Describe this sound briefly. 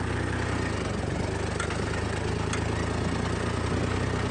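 Massey Ferguson 135 tractor's four-cylinder gasoline engine running steadily under way.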